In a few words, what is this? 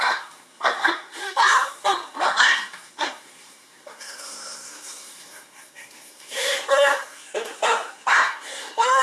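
clapping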